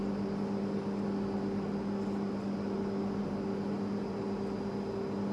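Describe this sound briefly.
Steady low hum with a fainter higher tone over a light hiss, unchanging throughout: the room tone of a quiet room with an electrical or mechanical appliance running.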